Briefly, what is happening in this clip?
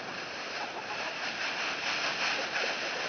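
Wind rumbling on the microphone.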